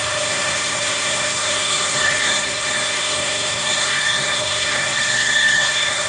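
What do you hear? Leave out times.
Dremel rotary tool running at a steady speed with a high whine, its small grinding stone grinding down a small steel part of a breaker bar held in the fingers.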